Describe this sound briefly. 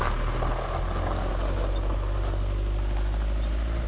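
Diesel camper van's engine running on the move, heard from inside the cab, with a heavy low rumble, tyre noise over a rough gravel street and scattered rattles and knocks from the cab.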